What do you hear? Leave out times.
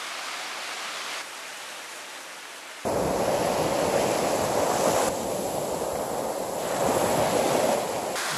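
Sea surf breaking on a sandy beach and rocky shore, a steady rush of big waves on a rough sea.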